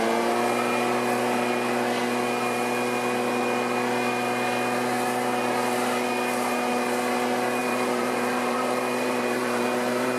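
Two-stroke engine of a Stihl backpack leaf blower reaching full throttle right at the start, then running steadily at high speed with an even pitch and the rush of air from the nozzle. The carburetor has just been tuned.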